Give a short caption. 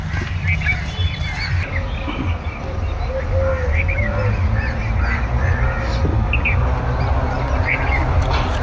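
Birds calling in short, scattered chirps over a steady low rumble.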